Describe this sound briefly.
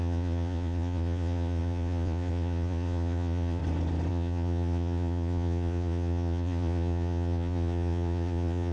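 Mega truck engine running steadily at low revs, heard close up from beneath the truck as it rolls slowly.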